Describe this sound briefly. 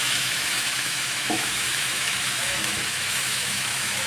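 Tuyo (dried salted fish) frying with tomatoes, onions and green chilies in a pan.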